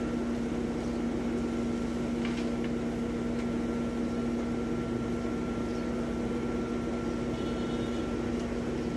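Diesel engines of an asphalt paver and a dump truck running steadily while asphalt is unloaded into the paver's hopper: an even engine drone with a constant pitched hum and a faint high whine.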